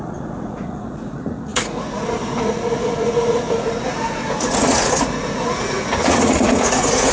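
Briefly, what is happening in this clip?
A few sharp clicks and knocks.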